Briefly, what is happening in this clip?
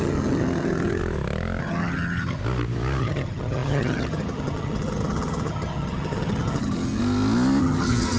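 Enduro motorcycle engine revving up and down under load, its pitch rising and falling over and over as the throttle is worked.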